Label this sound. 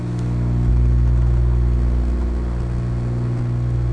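electrical hum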